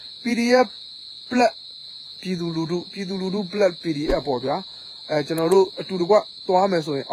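A man talking in short bursts over a steady, high-pitched insect chorus that runs without a break.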